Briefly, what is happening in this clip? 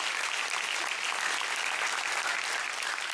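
Audience applauding: many hands clapping at once in a steady, dense round of applause.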